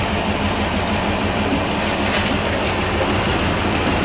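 1978 Toyota FJ40 Land Cruiser's straight-six engine idling steadily, with an even low hum.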